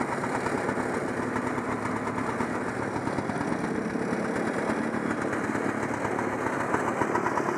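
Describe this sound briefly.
Vintage two-stroke snowmobile engine running steadily at idle, with no revving.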